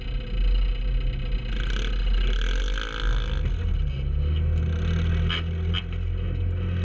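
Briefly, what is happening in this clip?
Trailmaster 150 go-kart's small single-cylinder engine running and revving up and down as the kart drives over rough dirt, the pitch rising and falling several times.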